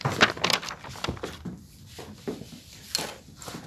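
Chalk tapping and scratching on a blackboard in a run of short, sharp strokes, with papers being handled on a desk near the end.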